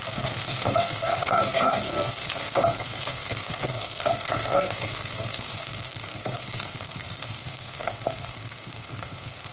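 Sesame oil sizzling as shallots, garlic, green chillies and curry leaves fry in a nonstick saucepan. A wooden spatula scrapes and clicks against the pan as they are stirred, mostly in the first half. The sizzle gradually quietens.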